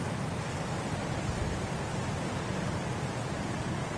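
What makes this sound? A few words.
rain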